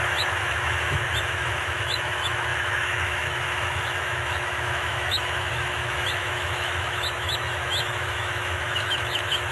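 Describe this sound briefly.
Steady outdoor hiss picked up by a nest-camera microphone.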